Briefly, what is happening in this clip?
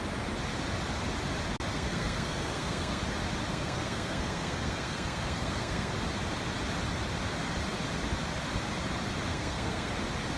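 Large waterfall pouring over a rock lip into a gorge: a steady, dense rush of water.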